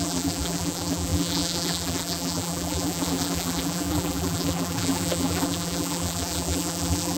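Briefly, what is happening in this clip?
Hot dog pieces sizzling steadily in hot grease on an electric griddle as they are turned with a spatula.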